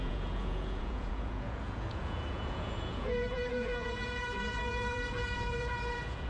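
Steady low traffic rumble, then a vehicle horn sounds about halfway in as one long, flat blast of about three seconds.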